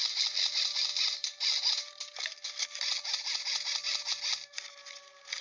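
Leaves and twigs rustling and scraping close against a head-mounted camera as the wearer pushes through dense undergrowth. The rustling stops about four and a half seconds in.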